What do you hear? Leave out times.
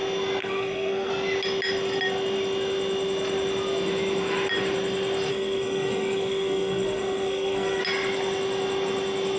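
A silicone spatula clinking against a glass bowl while scooping and spreading thick marinade.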